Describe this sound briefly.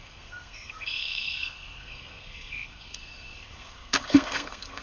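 Birds singing over a quiet outdoor background.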